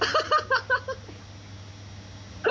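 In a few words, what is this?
laughter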